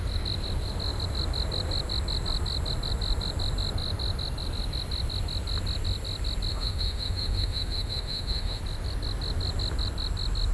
汐止公園, Xizhi Dist., New Taipei City - in the Park
Insects sounds, Frog calls, Traffic Sound
Sony PCM D50 + Soundman OKM II
New Taipei City, Taiwan, 29 June 2012